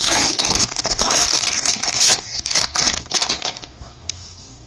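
Foil trading-card pack wrapper being torn open and crinkled: a dense crackle for about two seconds, then scattered rustles and clicks that die away about four seconds in.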